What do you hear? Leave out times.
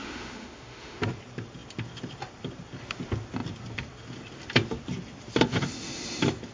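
Irregular clicks, knocks and scrapes of a plastic pop-up drain body being handled and threaded up into the sink's drain flange from underneath.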